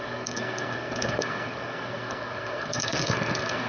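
Computer keyboard keys clicking faintly in short bursts of typing, with the loudest burst of keystrokes about three seconds in.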